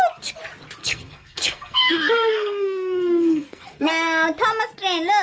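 A young child's high-pitched wordless voice calling out, with one long call that falls in pitch, and bath water splashing between the calls.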